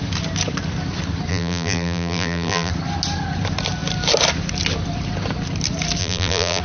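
Fresh leaves and vine stems being picked and stripped by hand: crisp rustling and snapping, loudest about four seconds in and again near the end, over a steady low hum.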